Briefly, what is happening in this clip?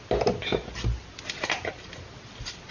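A few light clicks and knocks from a spice shaker being handled while onion powder is sprinkled over raw chicken pieces in a glass mixing bowl.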